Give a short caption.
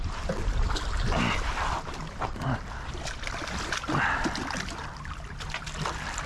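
Water sloshing and splashing below a jetty as a long-handled landing net is dipped in and a fish is scooped up, over a steady low rumble of wind on the microphone, with scattered small knocks.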